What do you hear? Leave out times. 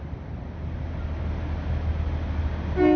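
Suspended monorail train running past.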